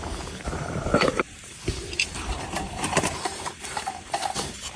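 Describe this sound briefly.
Cooking over a wood-fired camp stove: a hot pan sizzling in two stretches.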